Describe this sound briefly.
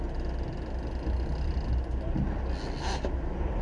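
Boat engine running under wind and water noise on a small action-camera microphone, a steady low rumble.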